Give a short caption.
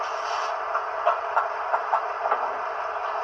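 H0 model train with a BR 118 diesel locomotive model: a steady mechanical hum.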